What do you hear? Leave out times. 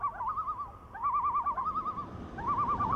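A bird calling: two long whistled notes.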